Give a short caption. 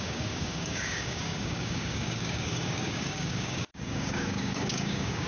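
Busy street-stall ambience: people talking in the background and traffic passing. Steel spoons click and scrape against steel trays and plates while chickpeas are served.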